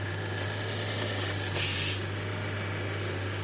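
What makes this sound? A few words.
excavator engine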